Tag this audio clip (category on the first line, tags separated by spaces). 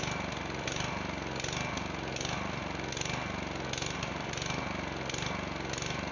Sound effects > Other mechanisms, engines, machines
shutoff 4-stroke stall engine four-stroke lawnmower motor lawn-equipment